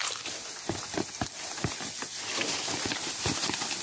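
A cassava plant being pulled up by hand: soil breaking, roots tearing loose and leaves rustling, an irregular run of crackles and snaps.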